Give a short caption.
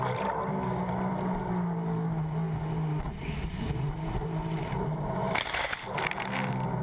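Sea-Doo personal watercraft's engine running hard, its pitch rising and falling as the rider works the throttle.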